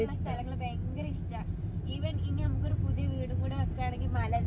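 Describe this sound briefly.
Steady road and engine rumble inside a moving car's cabin, under people talking.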